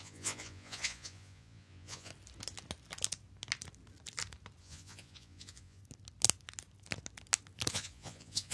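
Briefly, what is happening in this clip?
Crinkly plastic wrapping on a translucent bar of soap, squeezed and rubbed between the fingers close to the microphone: irregular crackling in bunches, with a few short quieter pauses.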